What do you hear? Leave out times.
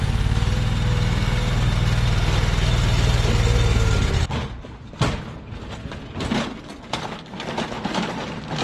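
Riding mower's engine running steadily while cold with the choke on.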